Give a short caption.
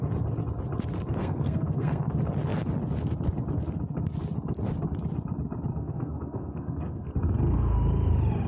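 Motorcycle engine running while riding, with wind buffeting the microphone.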